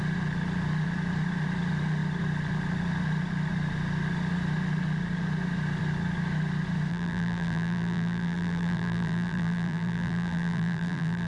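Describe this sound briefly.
Motorcycle engine running as the bike rides and slows.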